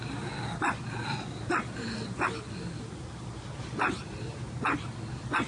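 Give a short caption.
Pug puppy giving short, sharp yaps, about eight of them at uneven intervals, as it plays at chasing a shadow.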